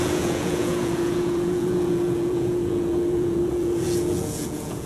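Ryko Ultrasonic touch-free car wash heard from inside the car's cabin: water spraying over the windshield and roof over a steady machine hum, which cuts out about four seconds in.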